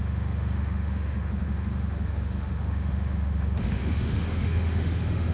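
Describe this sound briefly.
Long-tail boat's inboard engine running steadily under way: a loud, low drone whose tone changes abruptly a few times.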